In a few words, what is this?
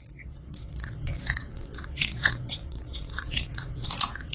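clicking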